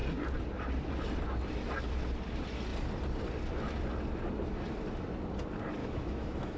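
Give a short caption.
Suzuki Jimny running at low speed over a rutted, muddy track, heard from inside the cabin as a steady low rumble.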